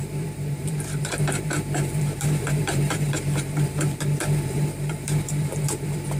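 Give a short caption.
Hand utensil clicking and tapping irregularly against a plastic mixing bowl while stirring a liquid batter of coconut milk and cornstarch until the starch has dissolved. A steady low hum runs underneath.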